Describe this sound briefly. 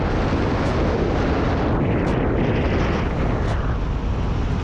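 A moving car's road and engine noise under heavy wind rushing and buffeting on the microphone, steady and loud throughout.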